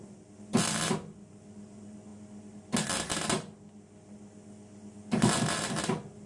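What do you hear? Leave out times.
MIG welder spot-welding steel mounting brackets onto a motorcycle fuel tank.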